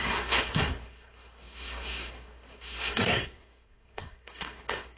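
Hard plastic clunks, clicks and scraping as a Dyson DC14 vacuum's handle, wand and hose are handled, with the vacuum switched off. The loudest knock comes about three seconds in, with sharper clicks just before one second and near the end.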